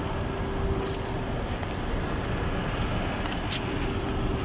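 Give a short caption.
A steady low hum under even background noise.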